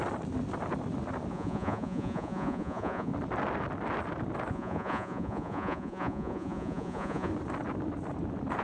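Wind buffeting the microphone, loud and rough, with irregular knocks and surf in the background.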